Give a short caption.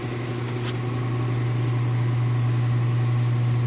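Steady low mechanical hum of a spray booth's ventilation fan running.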